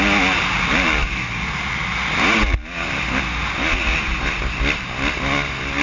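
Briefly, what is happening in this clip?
Motocross bike engine under hard riding on a dirt track, its pitch rising and falling over and over as the throttle opens and closes and gears change.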